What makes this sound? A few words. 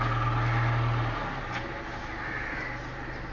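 car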